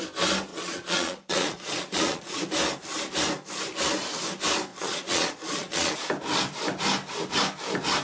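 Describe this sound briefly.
Handsaw cutting through MDF along a joint, in a steady rhythm of quick back-and-forth strokes.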